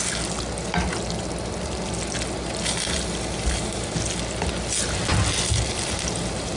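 Wooden spatula stirring thick egusi (ground melon seed) stew in a stainless steel pan, with scattered scrapes and knocks against the pan over a steady low sizzle. The loudest scrape comes a little over four and a half seconds in.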